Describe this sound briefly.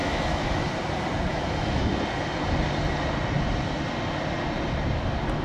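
Airbus A320 twin jet engines running at high power on the runway.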